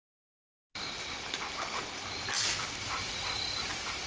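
About a second of dead silence at an edit. Then faint night-time outdoor background with steady thin high tones and a few light ticks, and one sharp, loud snap about two and a half seconds in.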